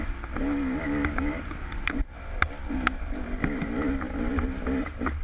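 Dirt bike engine under way, its pitch rising and falling as the throttle is opened and rolled off, with sharp knocks and clatter from the bike over the rough trail and a steady low rumble.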